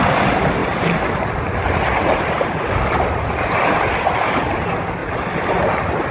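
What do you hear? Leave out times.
Hobie Wave catamaran hull driving through choppy water: a steady rush of spray and splashing over the bow, with wind buffeting the microphone.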